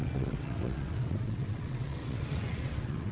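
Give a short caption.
Honda motorcycle engine running steadily as it rides through busy street traffic, with the engines of other motorcycles and auto-rickshaws close by.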